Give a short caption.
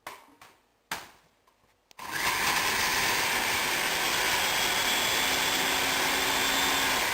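Countertop blender with a glass jug running, blending mince pies into a smoothie: a few light knocks.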